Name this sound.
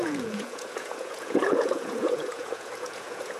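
underwater bubbles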